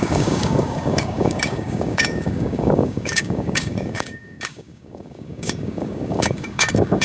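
A machete chopping at a thin sapling stem: a string of sharp strikes, amid rustling of leaves, branches and dry grass. The sound drops away for about a second just past the middle, then the rustling and strikes pick up again.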